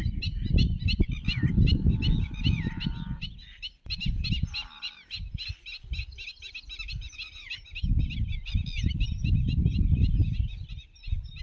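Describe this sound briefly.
Many birds chattering at once: quick, harsh chirps overlap without pause. Gusts of low rumble come and go beneath them.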